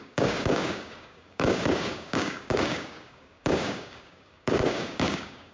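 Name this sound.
firework cake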